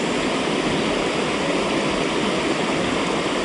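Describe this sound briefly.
Shallow stream running over rocks: a steady rush of flowing water.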